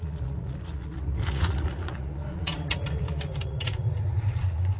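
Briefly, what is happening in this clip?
Ratchet wrench and metal hardware clicking and clinking irregularly as the bolts of a turbo wastegate's exhaust band clamp are loosened.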